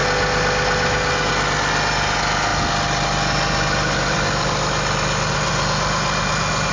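A vehicle engine idling steadily and loudly, with an even hiss over it and no change in speed.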